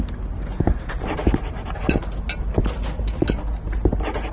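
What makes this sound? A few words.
knocking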